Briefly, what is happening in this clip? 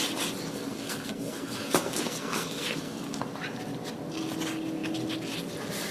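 Hands tearing gobi parathas and handling them on plates.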